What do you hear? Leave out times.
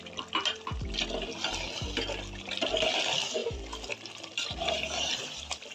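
Metal slotted ladle stirring thick, bubbling chicken masala in a metal pot: wet stirring and sizzling, with the ladle clicking and scraping against the pot many times.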